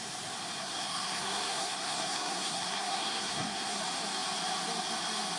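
Steady hiss of steam from GWR 2800 class 2-8-0 locomotive No. 2857 standing in steam, a little louder from about half a second in, with a single sharp click near the middle.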